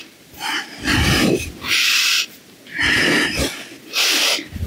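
A woman breathing hard during a squat and knee-raise exercise: five quick, noisy breaths, about one a second. Her breathing is quickened by the effort.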